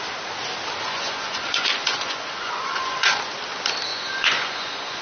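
Handled mobile phone, its plastic casing giving a few sharp clicks and snaps scattered over several seconds, the loudest about halfway through.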